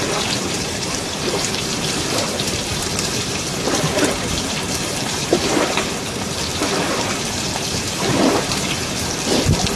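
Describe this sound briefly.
Bacon and diced apples sizzling in a frying pan over a small campfire: a steady hiss with scattered small pops.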